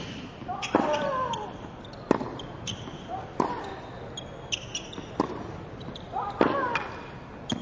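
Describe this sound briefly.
A long hard-court tennis rally: a serve.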